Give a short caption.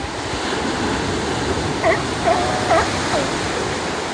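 Ocean surf breaking and washing over a rocky cobble shore, a steady rush.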